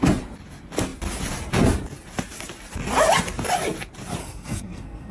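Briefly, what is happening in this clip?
Zippers on fabric packing cubes being pulled, in short irregular runs, with clothes and fabric rustling and a few louder knocks as the cubes are handled.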